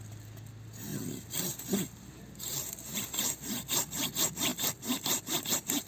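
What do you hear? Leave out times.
Silky Gomboy Curve folding pull saw cutting through a thick log. A few slow strokes start the cut.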